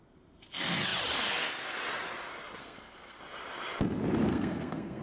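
A firework goes up with a sudden loud hiss about half a second in that lasts about three seconds, then bursts with a sharp bang followed by a fading rumble and crackle.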